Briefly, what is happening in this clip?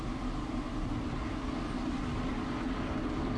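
A steady, loud low rumble with no pauses.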